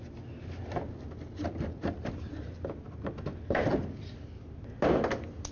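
Plastic push clips being worked out of a car's inner fender liner with a prying tool: small clicks and scraping, then two sharp snaps about three and a half and four and a half seconds in, the second the loudest, as clips pop free.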